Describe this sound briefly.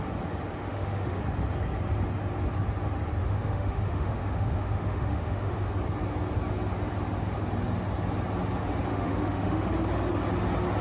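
Former JNR 455/413-series express-type electric train running on the adjacent track.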